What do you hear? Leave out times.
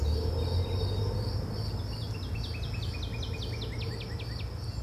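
Outdoor nature ambience: an insect, cricket-like, chirping in a steady high pulse.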